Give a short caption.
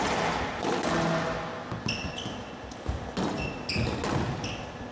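A squash rally.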